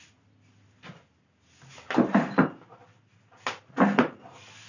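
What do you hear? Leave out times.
A cloth duster wiping a whiteboard with faint scuffs and small clicks.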